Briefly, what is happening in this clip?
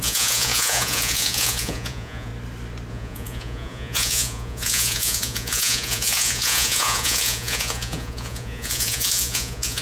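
Foil wrappers of Upper Deck Artifacts hockey card packs crinkling and tearing as the packs are opened, in repeated irregular bursts.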